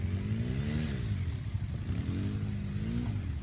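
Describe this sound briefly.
ATV (quad) engines idling steadily, with the throttle opened several times so the engine note rises and falls.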